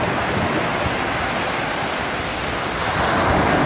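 Sea surf washing onto the shore, a steady rushing that swells about three seconds in, with wind buffeting the microphone.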